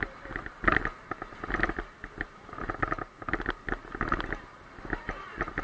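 White-water rapids splashing around an inflatable raft, with irregular splashes about once a second over a steady low rumble of wind buffeting the microphone.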